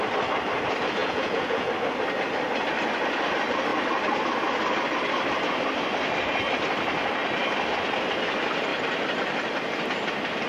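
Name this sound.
freight train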